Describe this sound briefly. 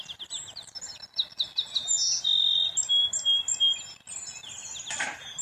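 Songbirds chirping and calling in quick, overlapping runs of high notes and short trills, with a few soft low thumps.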